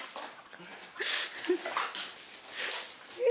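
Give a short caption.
Huskies giving short, excited whines and yips, with noisy breathy bursts between the calls.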